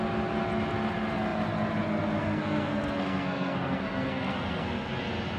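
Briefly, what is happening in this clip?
Outboard-powered runabouts running at speed over the water, a steady engine drone of several tones.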